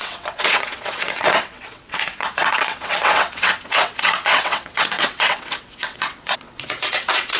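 Scissors cutting through a sheet of sandpaper: a quick, uneven run of short snips.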